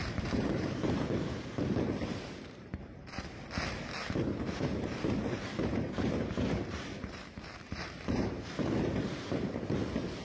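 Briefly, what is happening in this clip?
Night mascletà fireworks: a dense, continuous barrage of bangs and crackling bursts with a few brief lulls.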